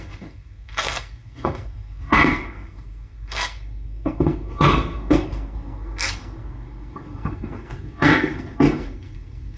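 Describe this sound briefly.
Hand work with screws and a cardboard sheet.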